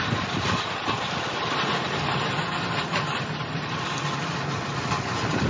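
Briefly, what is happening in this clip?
Steady rolling noise of a power wheelchair and the red metal-mesh wagon it tows moving along an asphalt street: wheels running on the pavement with the chair's motor hum.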